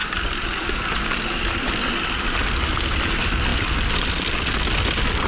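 Wind buffeting a mountain-biker's camera microphone, with the hiss and rattle of mountain-bike tyres rolling over a dirt trail. The rush builds steadily louder as the bike picks up speed downhill.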